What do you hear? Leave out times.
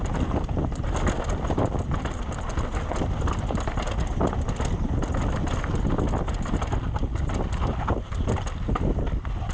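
Trek Session 9.9 downhill mountain bike ridden fast over a rooty trail: wind rumbling on the action camera's microphone, over a constant irregular clatter of knocks and rattles from tyres, chain and suspension hitting roots and rocks.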